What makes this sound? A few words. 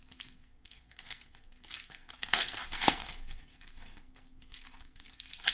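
card pack wrapper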